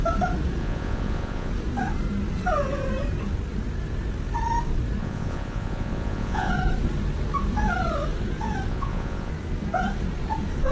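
A cat meowing over and over: short calls, many of them falling in pitch, coming every second or so with a short lull in the middle. A soft low knock sounds near the end.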